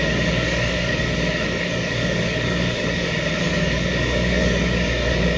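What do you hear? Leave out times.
Twin Wright R-2600 radial engines and propellers of a B-25 Mitchell bomber running steadily, heard from inside the fuselage as a continuous drone.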